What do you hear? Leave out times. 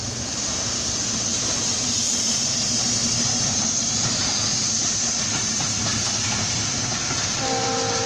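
A locomotive-hauled passenger train running past close by.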